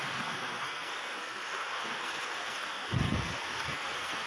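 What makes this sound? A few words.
rain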